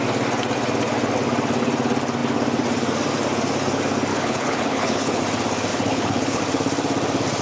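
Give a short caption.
WL-24 vortex air-bubble vegetable washing machine running: the steady hum of its motors under the churning, bubbling water in its wash tank.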